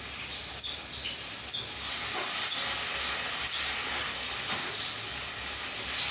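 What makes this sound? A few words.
sunbird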